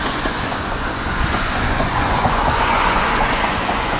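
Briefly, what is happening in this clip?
Wind buffeting the microphone outdoors, a steady noisy rush.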